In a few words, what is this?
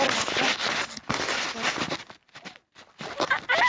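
handling noise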